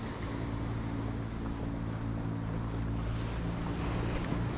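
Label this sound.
ocean surf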